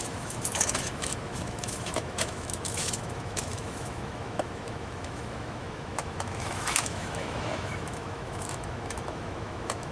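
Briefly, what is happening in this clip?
Handling noise as an opened-up tabletop TV set is shifted back across pavement: scattered clicks, clinks and rattles with scuffing footsteps.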